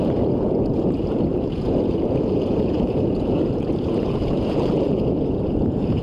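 Steady rush and splash of water along a boat's side as a large bull redfish is held in the water beside the hull for release, with wind noise on the microphone.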